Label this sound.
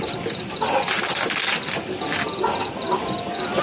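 insect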